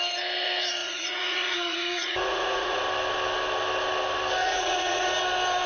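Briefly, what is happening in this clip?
Small bench mini mill's motor running with a steady high whine while its cutter cuts the teeth of a small gear wheel.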